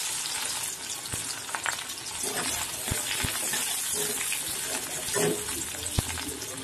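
Sliced onions sizzling as they fry in hot oil in a metal kadai, a steady high hiss, with a few clicks of the spatula against the pan as they are stirred.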